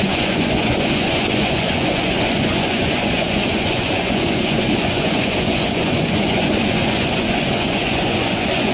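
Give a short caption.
Fast-flowing canal water rushing steadily over the concrete channel, with faint, short high-pitched ticks now and then.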